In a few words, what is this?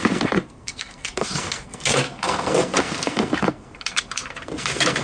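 toy cars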